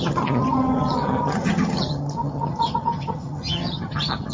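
Chickens clucking, with a quick run of about five short clucks in the middle, and small birds chirping high over them.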